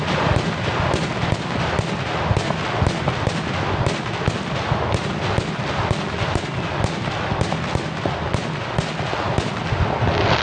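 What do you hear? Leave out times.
Daytime aerial fireworks shells bursting overhead.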